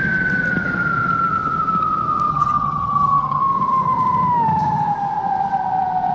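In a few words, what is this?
sound effect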